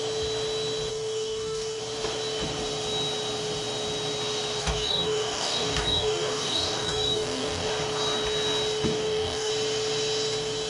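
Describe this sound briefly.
Vacuum cleaner running steadily on carpet, an even whine-like tone over airflow hiss, with a few light knocks.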